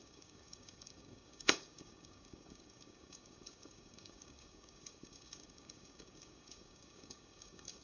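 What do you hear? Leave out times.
Campfire burning: wood crackling with frequent small snaps over a low steady hiss, and a handful of louder pops scattered through.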